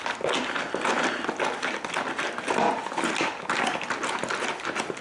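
Foil-lined food pouch crinkling and crackling as it is squeezed and kneaded by hand to mix the dry salad with water and oil, in irregular small rustles with one sharper crackle about two and a half seconds in.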